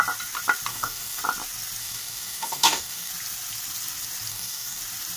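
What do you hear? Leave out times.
Grated onion sizzling in hot mustard oil in a non-stick wok, frying until it changes colour, with a spatula clicking and scraping against the pan as it is stirred.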